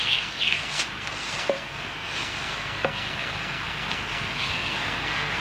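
Small birds chirping over a steady hiss, with three light knocks about a second apart in the first half.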